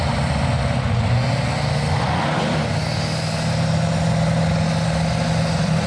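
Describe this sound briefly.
Diesel pickup truck engine held at high revs on the drag-strip start line, building boost against the brakes while belching black smoke.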